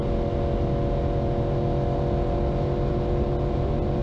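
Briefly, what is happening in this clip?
Yamaha R1's inline-four engine through a Graves aftermarket exhaust, running under way at a steady pitch.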